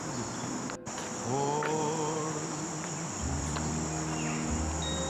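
Steady, high-pitched chorus of crickets and other insects, with a few long, held low notes over it and a momentary dropout about half a second in.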